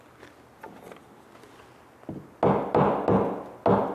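Small hammer tapping glued wooden bungs into the screw holes of a black walnut coaming: a few faint light taps, then four sharp knocks near the end.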